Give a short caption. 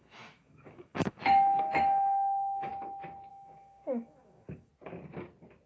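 A sharp click.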